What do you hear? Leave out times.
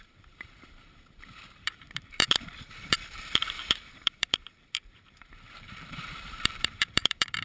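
Skis hissing and scraping over snow during a downhill run through trees, with many sharp clicks and knocks throughout.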